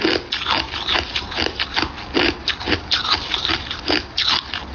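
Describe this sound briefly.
Hard ice being bitten and chewed: a dense, irregular run of sharp crunches and cracks.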